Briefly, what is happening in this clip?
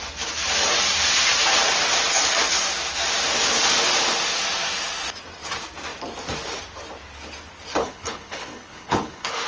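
Workshop handling sounds.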